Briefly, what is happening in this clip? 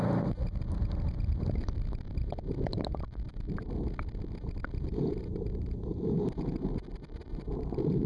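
Muffled underwater noise picked up by a waterproof camera below the surface: a steady low rumble of water moving around the camera.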